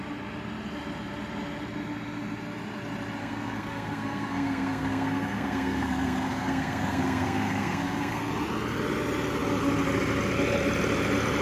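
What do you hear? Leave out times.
Tractor-driven forage harvester chopping standing maize for silage and blowing the cut crop through its spout into a trailer, over the steady running of the tractor engines under load.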